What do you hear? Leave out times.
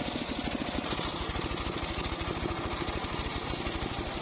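Homemade engine-driven circular sawmill running continuously, its blade ripping through teak logs over the engine's steady pulsing.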